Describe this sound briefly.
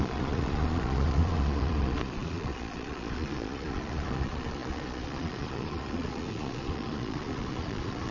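Heavy machinery's engine running steadily with a low rumble, swelling briefly a couple of times.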